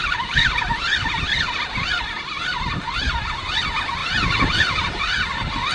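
Spinning fishing reel being cranked steadily: its gear whine rises and falls with each turn of the handle, about twice a second, and stops near the end as the fish is brought to the surface. Wind rumbles on the microphone.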